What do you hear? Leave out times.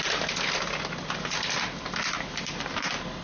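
Printed bag of coating powder crinkling and crackling in irregular clicks as it is squeezed, shaken and tipped to pour powder over meat in a stainless steel bowl.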